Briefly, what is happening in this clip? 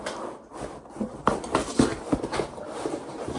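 Cardboard laptop box being handled and pulled open: irregular scraping, rubbing and tapping of cardboard.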